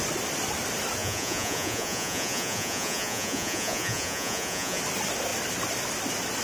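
Steady rushing and splashing of a waterfall falling into a rock pool.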